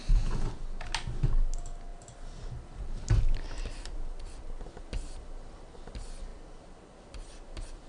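Scattered light clicks and taps of computer keys and pointer input, the sharpest about three seconds in, with a few soft low desk thumps in the first couple of seconds.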